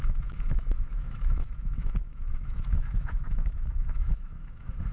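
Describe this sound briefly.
Wind buffeting the microphone of a mountain bike rider descending a loose dirt-and-gravel trail, with tyres rolling over the gravel. Frequent sharp clacks and rattles come from the bike over rocks and bumps.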